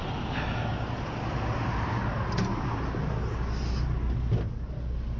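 A motor vehicle's engine running steadily with road traffic noise that swells around the middle, and a short click about two and a half seconds in.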